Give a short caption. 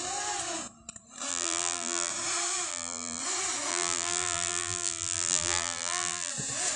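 A dog whining and howling in long, wavering pitched calls, ending with two long calls that rise and fall in pitch.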